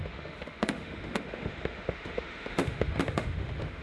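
Aerial firework shells bursting in quick succession: sharp bangs every half second to a second, with smaller pops and crackling between them over a low rumble.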